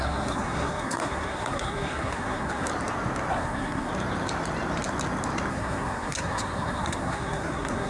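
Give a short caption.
A domestic cat eating from a plastic dish: scattered sharp clicks of it crunching food over a steady outdoor hiss.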